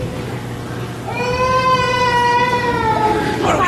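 A young child's high-pitched voice making one faint, drawn-out cry of about two seconds that sags in pitch at the end, followed by a short gliding call near the end.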